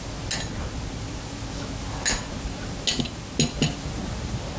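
About five scattered light clicks and taps as a small knife trims soft fondant against a craft mat and the hand handles the tool, over a quiet room.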